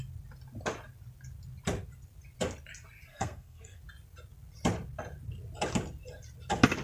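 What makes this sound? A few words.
clicks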